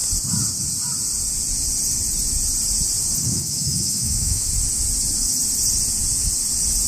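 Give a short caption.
Steady high-pitched chorus of cicadas.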